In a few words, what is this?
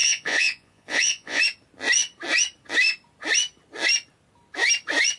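game call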